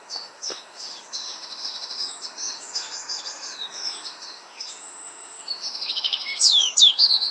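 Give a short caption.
European robin singing: a long run of rapid, high trills and warbled notes.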